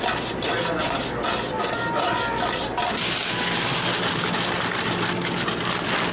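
Metal ladle clanking and scraping against a wok as sauced fried pork is tossed, with some clinks briefly ringing. About two and a half seconds in, foil-lined paper packaging crinkles steadily as it is handled.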